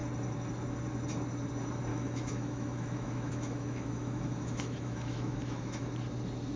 Sound effects > Objects / House appliances
Belt going out on a maytag clothes dryer that I am certain belongs to satan. Dry, no effects or filter. Recorded with a samsung phone. May gawd have mercy on your soul. Squealing squeaking shrieking squalling cat scream banshee clothes dryer.